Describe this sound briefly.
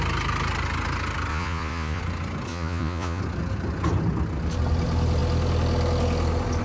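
Mahindra Arjun Novo 605 DI tractor's diesel engine idling, with its low note shifting several times through the stretch.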